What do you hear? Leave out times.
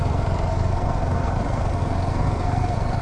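Yamaha R15 V4's single-cylinder engine running steadily, with no change in revs.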